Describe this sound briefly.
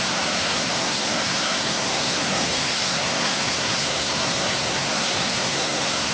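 Ohko-no-taki waterfall plunging down the rock face into its plunge pool: a steady, loud rush of falling and splashing water.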